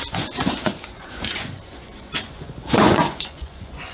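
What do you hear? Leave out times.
Sheets of paper rustling as they are shuffled and handled, with small knocks of objects being moved on a cluttered table.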